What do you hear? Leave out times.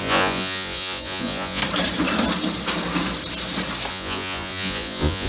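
Low room noise with faint handling sounds and a few light knocks.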